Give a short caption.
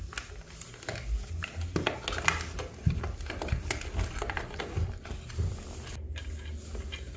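Gloved hands handling wiring in a plastic junction box: scattered sharp clicks and knocks of plastic lever connectors and wire ends.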